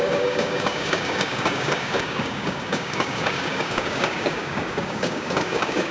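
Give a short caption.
Steam-hauled passenger carriages rolling past, wheels clattering over the rail joints.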